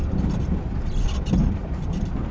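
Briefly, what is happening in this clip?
Low, steady rumble of an Isuzu KB300's 3.0 four-cylinder turbo-diesel and its road noise, heard from a microphone mounted under the truck.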